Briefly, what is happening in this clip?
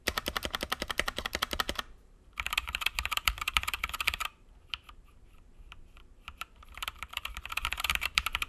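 Typing on a home-built 60% mechanical keyboard with Gateron Black linear switches, lubed stabilizers and an aluminium plate in a plastic case: rapid, continuous keystrokes with short pauses now and then.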